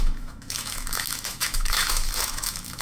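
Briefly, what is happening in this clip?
Hockey card pack wrappers being torn open and crinkled by hand: irregular crackling with many sharp snaps.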